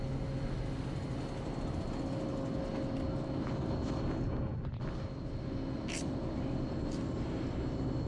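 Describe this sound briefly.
Mountain bike rolling slowly over packed dirt, a steady low rumble of tyre and wind noise on the helmet camera.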